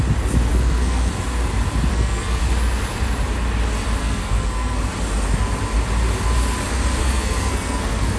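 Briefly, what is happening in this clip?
Heavy diesel engine of earth-moving machinery running continuously with a deep, low rumble that swells and eases a little over time.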